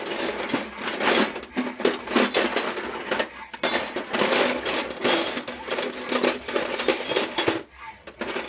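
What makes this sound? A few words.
power tool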